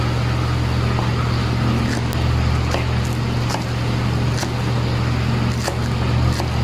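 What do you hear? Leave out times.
Steady low appliance hum, with scattered light clicks and taps from hands handling fried chicken pieces on a paper-lined plate.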